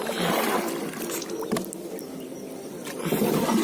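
Paddle strokes in river water beside a small wooden boat: two surges of swishing, splashing water, one about half a second in and one near the end, with a single sharp knock in between.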